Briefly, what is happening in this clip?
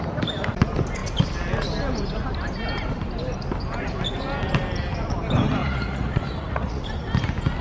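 Women footballers shouting and calling to one another across the pitch, with scattered sharp thuds of the ball being kicked.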